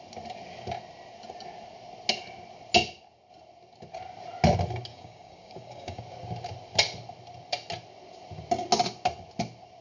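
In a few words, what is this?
brewing unit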